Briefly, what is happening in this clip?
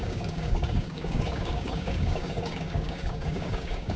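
Water lapping and trickling against a small boat's hull.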